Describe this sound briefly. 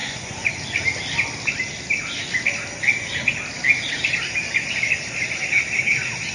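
Many small birds chirping and twittering, dense short calls through the whole stretch, faint, over a steady high insect buzz.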